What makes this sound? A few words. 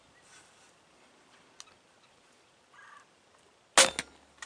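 crossbow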